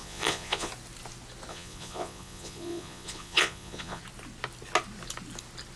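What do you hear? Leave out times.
A toddler eating: a small fork clicking and tapping on a plastic plate and high-chair tray at irregular moments, with chewing in between. A low steady hum runs underneath.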